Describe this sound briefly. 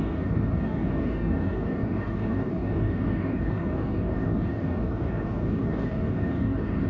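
Jet airliner in flight heard from inside the passenger cabin: a steady, loud mix of engine noise and rushing air, with a constant high whine above it.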